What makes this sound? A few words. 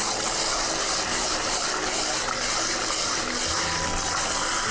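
water tap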